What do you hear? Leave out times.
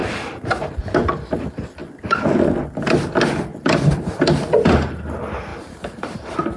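Irregular knocks, thuds and handling rustle from a handheld camera carried through a house, with a door being opened into a small room.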